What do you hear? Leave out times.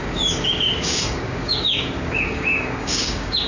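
White-bellied drongo calling.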